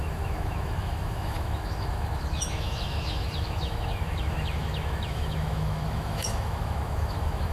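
A practice swing with an iron: one sharp click about two-thirds of the way in as the clubhead brushes the turf. Under it a steady low outdoor rumble, and a bird sings a quick run of short falling chirps in the middle.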